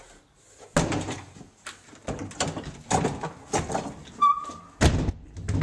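A series of loud, sudden thumps and bangs, about six of them, with the loudest about four and a half seconds in and a brief high squeak just before it.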